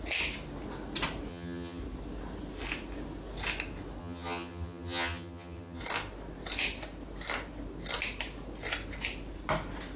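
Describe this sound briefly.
Household scissors snipping through the fin rays along the edge of a skinned sole.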